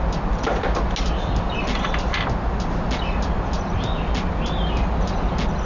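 A few sharp small clicks about a second in from a hand tool and fingers working the loose wires of an Ethernet cable end, over a steady low background hum with faint bird chirps.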